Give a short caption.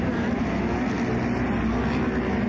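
Several dirt-track speedway race cars lapping an oval, their engines running flat out without a break. The engine pitch rises and falls repeatedly as the cars circle the track.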